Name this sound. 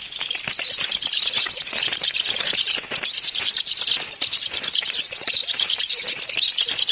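black stork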